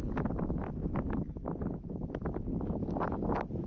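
Wind buffeting the phone's microphone in an open field, a steady low rumble, with many short irregular crackles of dry wheat stubble underfoot.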